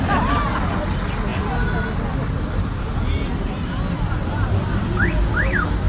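Street traffic with a city bus's engine running close by, a steady low rumble under the chatter of a watching crowd. Two quick high rising-and-falling tones sound near the end.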